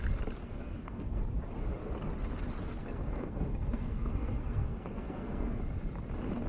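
Mountain bike riding over a leaf-covered dirt singletrack: a continuous rolling rumble of tyres and bike rattle, with wind buffeting the camera microphone. A couple of sharp clacks come near the end.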